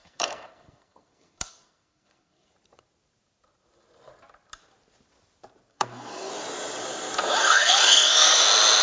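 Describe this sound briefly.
DEWALT FlexVolt 60V DCS781 12-inch sliding miter saw: a few light clicks.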